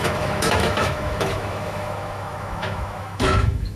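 A metal baking tray being slid off an oven rack and handled, with a few light knocks and scrapes, then one loud metallic clunk about three and a half seconds in.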